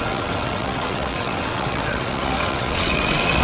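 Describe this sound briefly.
Engine of heavy recovery machinery running steadily as a low rumble.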